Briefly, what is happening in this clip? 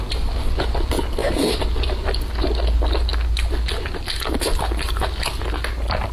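A person chewing and biting food (pork ribs and green chili peppers) close to a clip-on microphone: a continuous run of crunches and small clicks.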